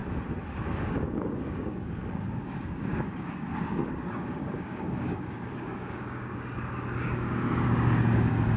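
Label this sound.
jet airliner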